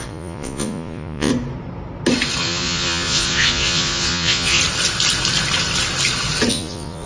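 A water tap turned on with a knock and left running into a basin for about four and a half seconds, then shut off with another knock. A few light clicks come before it.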